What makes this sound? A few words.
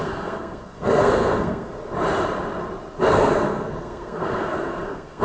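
breathing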